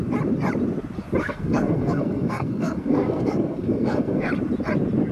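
A dog barking in a quick run of about a dozen short, sharp barks that stops about four and a half seconds in, over a steady low rumble.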